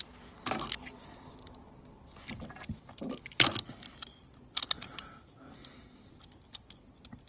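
Small die-cast metal toy trucks being handled on a tabletop: irregular sharp clicks and clinks as they are picked up, set down and knocked against one another, the loudest about three and a half seconds in.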